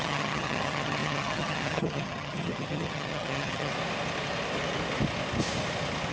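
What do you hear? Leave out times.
Cummins M11 six-cylinder turbo diesel of a Freightliner FLS112 truck running steadily as the truck drives.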